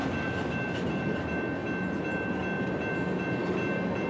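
Freight train tank cars rolling past on steel rails: a steady rumble of wheels on track, with a steady high-pitched whine held over it.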